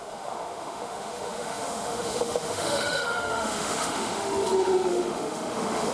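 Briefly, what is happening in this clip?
Class 66 diesel-electric freight locomotive passing at speed, its diesel engine giving way to a long run of freight wagons rattling and clattering over the rail joints.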